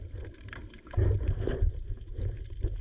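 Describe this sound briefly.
Muffled sloshing and bubbling of water heard through a submerged action camera, with irregular louder surges from swimmers' kicks and movement at the surface.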